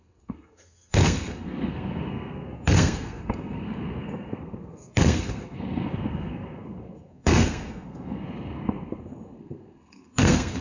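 Aerial firework shells bursting overhead: five loud bangs about two seconds apart, each followed by a long rolling rumble that fades before the next.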